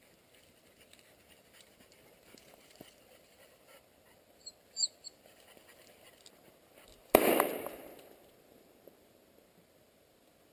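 A single shotgun shot about two-thirds of the way through, sharp and loud, dying away over about a second. A faint bird chirp comes a couple of seconds before it.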